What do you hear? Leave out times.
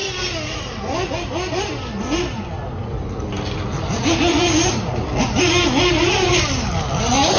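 1/8-scale nitro RC buggy engine (HB Racing D819RS) revving up and down over and over as it laps a dirt track.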